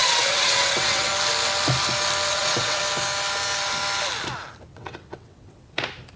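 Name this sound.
electric screwdriver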